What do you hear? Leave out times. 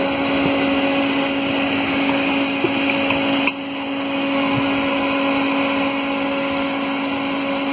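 Steady electrical hum, one low tone with a fainter higher one above it, with a few faint clicks.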